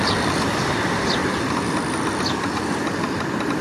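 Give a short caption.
Boeing 767-300ER's twin General Electric CF6-80C2 turbofans at takeoff thrust.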